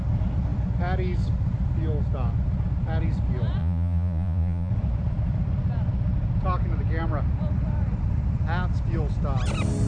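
Motorcycle engine idling with a steady low rumble, with muffled voices talking over it at times.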